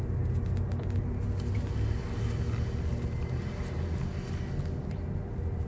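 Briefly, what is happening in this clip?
An engine running steadily: a low rumble under a constant hum.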